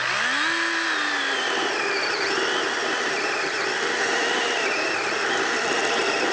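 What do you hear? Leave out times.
DeWalt 20V cordless electric chainsaw with a 12-inch bar, running steadily as it cuts through a log.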